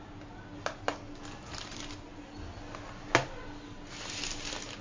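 Items being handled on a kitchen counter: a few sharp clicks and knocks, the loudest about halfway through, then a plastic bag rustling for about a second. The sound cuts off abruptly near the end.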